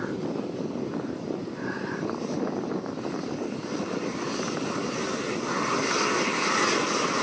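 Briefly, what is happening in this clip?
JetCat 200 gas turbine of a BVM Ultra Bandit model jet, a steady turbine whine and rush as the jet takes off and flies around.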